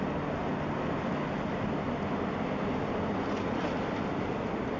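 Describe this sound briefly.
Steady rush of churned water and wind as a 366 m container ship passes close alongside, with a low steady drone from the ship underneath.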